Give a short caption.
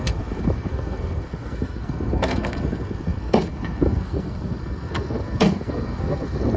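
Wind buffeting the microphone in a steady low rumble, with several sharp knocks as the raised snouts of a corn head are handled and pushed.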